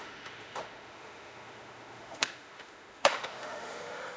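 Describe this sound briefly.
Skateboard on concrete.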